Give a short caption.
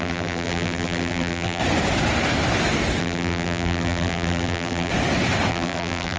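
Small sea waves breaking and washing up a sandy beach at high tide.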